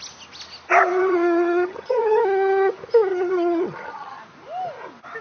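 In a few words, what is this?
dog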